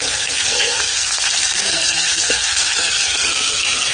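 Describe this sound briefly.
Whole masala-coated lady fish frying in bubbling oil in a metal pan, with a steady sizzle. A metal spatula now and then scrapes and taps the pan as the fish are turned.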